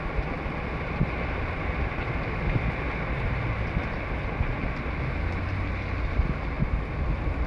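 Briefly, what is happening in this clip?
Heavy rain falling steadily, with wind buffeting the microphone.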